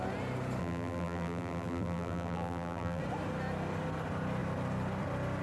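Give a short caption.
A small engine runs steadily with a low, even hum, under the voices of a crowd.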